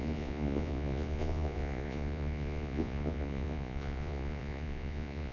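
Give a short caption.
Loaded container flat wagons of a long freight train rolling past: a steady rumble of steel wheels on the rails, with a few sharp clicks along the way.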